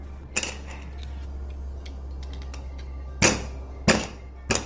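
An aluminium pressure cooker's lid and clamp being fitted and tightened: four sharp metal knocks, the loudest about three and a half seconds in. A steady low hum runs underneath.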